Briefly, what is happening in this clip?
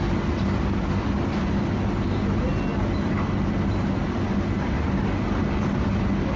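Thai speech at a crowded press scrum, partly masked by a steady low mechanical drone like nearby traffic.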